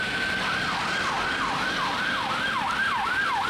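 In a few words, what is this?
siren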